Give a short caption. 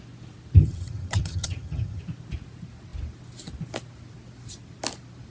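Pokémon trading cards being flipped through by hand: faint, irregular card flicks and snaps.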